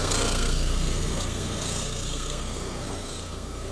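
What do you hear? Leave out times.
A steady electric motor hum with one sharp click.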